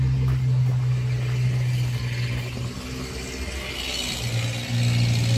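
Skid steer loader's engine running steadily, easing off about halfway through and picking up again about four and a half seconds in.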